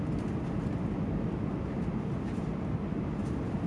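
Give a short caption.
Steady in-cabin noise of an Airbus A320 descending on approach, heard from a window seat over the wing: engine drone and rushing airflow.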